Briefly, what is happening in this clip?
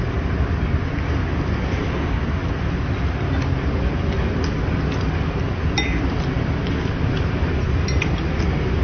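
A metal spoon and chopsticks clinking lightly against a soup bowl a few times.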